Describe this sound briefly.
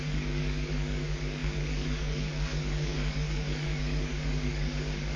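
Steady electrical mains hum and buzz with hiss from a nest webcam's audio feed.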